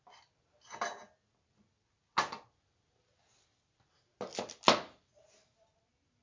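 Handling knocks and clacks of Creality Ender 3 Pro parts as the metal power supply unit and the aluminium frame are moved and set down: about six separate knocks, the loudest a pair about five seconds in.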